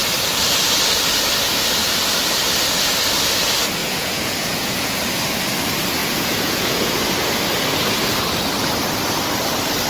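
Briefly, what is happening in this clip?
Rushing water from a small waterfall and creek cascading down a mossy slope, a steady rushing noise.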